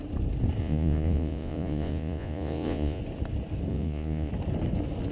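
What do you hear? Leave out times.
A mountain bike riding over a dirt trail, with tyre noise and scattered clicks and rattles from the bike, under a heavy rush of wind on the microphone.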